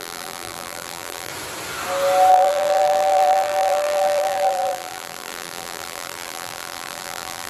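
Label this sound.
toy train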